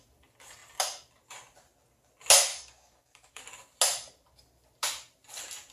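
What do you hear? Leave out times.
Manfrotto MK190XPRO3 aluminium tripod's leg locks snapping open and shut and its leg sections sliding as the tripod is collapsed by hand: about a dozen sharp clicks at irregular intervals, with short scrapes between some of them.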